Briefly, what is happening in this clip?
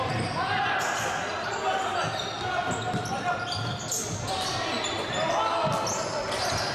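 Basketball game sounds in a gym: a ball bouncing on the hardwood court amid players' and spectators' voices calling out, echoing in the hall.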